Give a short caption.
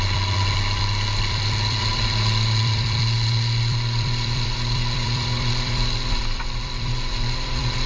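Case IH 1455XL tractor's six-cylinder diesel engine running through a straight-piped vertical exhaust stack as the tractor drives along a road.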